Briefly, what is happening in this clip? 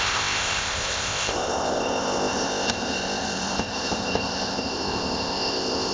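Cleaning machinery in turn. First a fire engine runs with a deep rumble under the hiss of water spraying.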